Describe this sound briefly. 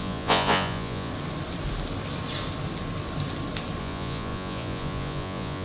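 Chijimi pancake batter frying in sesame oil in a frying pan over medium-low heat, left unmoved: a soft, steady sizzle.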